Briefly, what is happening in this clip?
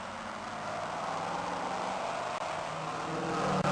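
A car engine running at a steady, low idle-like pitch.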